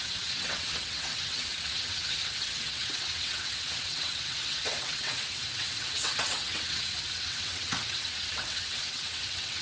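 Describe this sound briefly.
Whole catfish deep-frying in hot oil in an aluminium wok: a steady sizzle, with a few sharp pops.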